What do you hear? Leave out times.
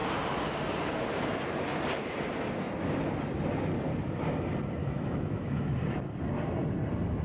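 Military aircraft passing overhead.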